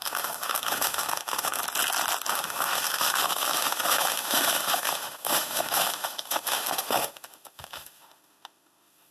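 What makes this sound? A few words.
mailer envelope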